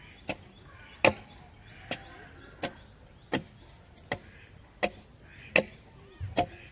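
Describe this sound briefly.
Small axe chopping into a log, hewing off the bark.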